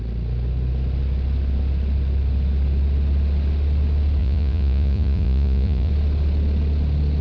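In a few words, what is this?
aircraft engine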